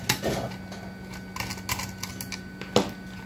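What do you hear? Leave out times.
Irregular light clicks and knocks of a screwdriver and hands working on a scanner's circuit board on a workbench.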